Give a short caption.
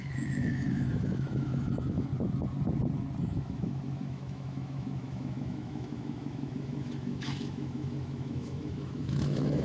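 Subaru Impreza WRX STI's turbocharged flat-four, with a catless downpipe and 3-inch straight pipe, driving off.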